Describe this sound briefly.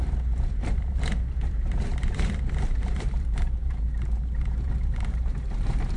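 Steady low rumble of an old car driving on a rutted dirt road, heard from inside the cab, with frequent short knocks and rattles all the way through as it goes over the bumps.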